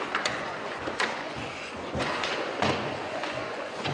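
Ice hockey play: several sharp clacks of sticks and puck, the loudest about three seconds in, over the steady scrape of skate blades on the ice.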